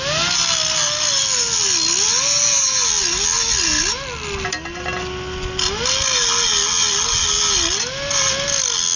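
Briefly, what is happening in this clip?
Angle grinder sharpening the cutting edge of a steel lawn mower blade.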